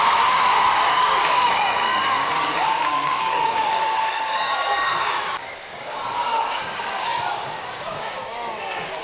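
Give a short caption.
Live basketball game sound on a hardwood gym court: the ball bouncing, sneakers squeaking in short repeated chirps, and voices calling out from players and spectators.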